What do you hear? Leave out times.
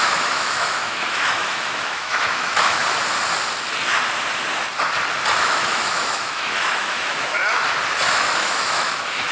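Continuous wash of surf and water splashing as swimmers wade and swim through the waves.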